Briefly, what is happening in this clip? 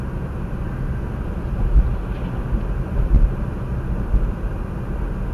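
Steady low rumble of a car driving on a snow-covered road, heard from inside the cabin: tyre and engine noise with uneven swells.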